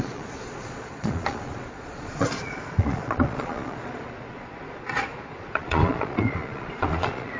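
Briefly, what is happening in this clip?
Knocks and thumps as a large PA loudspeaker cabinet is tilted and shifted by hand: a string of separate knocks.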